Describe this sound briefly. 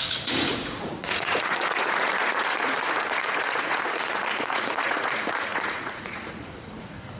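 Rapid clicking of a 3x3 speedcube being turned.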